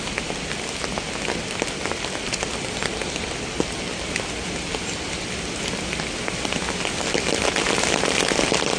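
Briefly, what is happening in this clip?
Rain falling steadily, with individual drops ticking sharply on a surface.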